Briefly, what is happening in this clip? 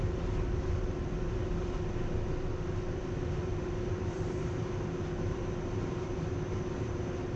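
R62A subway train running, heard from inside the front car: a steady rumble of wheels on rail over a constant hum.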